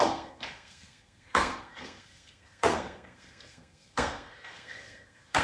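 Feet landing on a hard floor during high-knee exercise on the spot: five evenly spaced thumps, about one every second and a quarter.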